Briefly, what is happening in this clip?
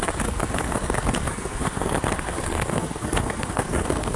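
Wind buffeting the microphone of a camera in a car moving at speed, over steady road and tyre noise, with a constant low rumble and crackling.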